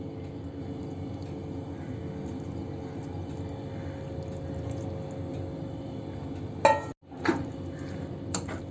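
Milk pouring from a steel vessel onto grated carrots in a hot non-stick pan, a steady quiet liquid sound. Near the end a metal spoon knocks against the pan a couple of times as the mixture is stirred.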